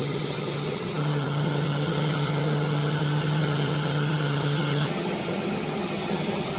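Engines running on an airfield flight line during cargo loading: a steady machine hum with a high whine above it, the hum shifting pitch a couple of times.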